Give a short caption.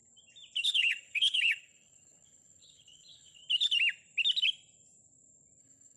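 Sooty-headed bulbul calling in an excited run of chirps.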